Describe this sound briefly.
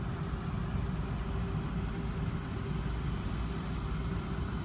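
Distant Airbus A330 jet engines (Rolls-Royce Trent 700) running on the runway: a steady low rumble with a faint high whine.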